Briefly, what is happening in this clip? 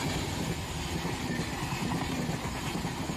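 Express passenger train with an electric locomotive passing close by at speed: wheels clattering over the rail joints and coaches rushing past.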